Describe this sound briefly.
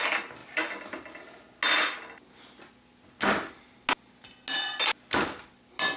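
Metal spoon clinking and scraping against a bowl: a dozen or so irregular sharp clinks, some with a brief metallic ring, and a few short scrapes.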